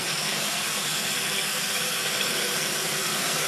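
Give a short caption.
Holytek round rod sanding machine running, sanding a wooden dowel fed through its rollers.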